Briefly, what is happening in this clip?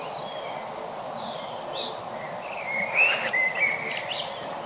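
Birds chirping and calling on and off over a steady background hiss of evening ambience.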